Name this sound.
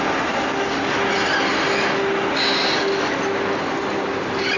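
freight train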